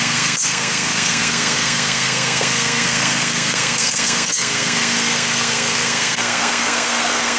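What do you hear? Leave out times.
Small single-cylinder motorbike engine idling steadily, with a few light clicks and knocks over it.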